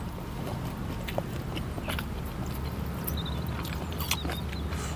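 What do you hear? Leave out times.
Close-miked eating sounds: chewing of dried fish and raw greens, with scattered wet lip smacks and clicks. A steady low rumble runs underneath.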